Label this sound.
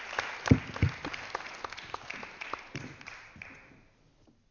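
applause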